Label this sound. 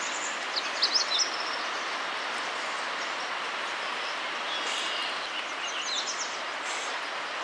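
songbird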